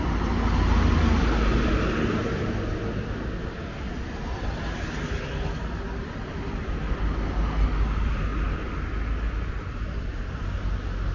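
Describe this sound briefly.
Street traffic with a low rumble.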